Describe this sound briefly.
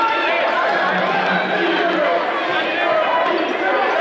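Live basketball game sound in an indoor arena.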